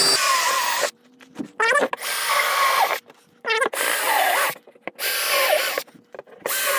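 Cordless drill boring a row of drainage holes through the side of a plastic 55-gallon barrel, in about six short bursts with brief pauses between holes.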